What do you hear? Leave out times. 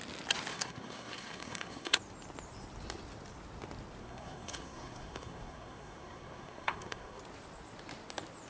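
Newly lit campfire of twig kindling and split oak crackling, with many sharp pops.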